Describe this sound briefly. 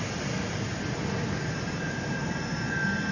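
Seaweed washing machine running: water churning and bubbling in its stainless-steel tank over the steady noise of its motors and pump.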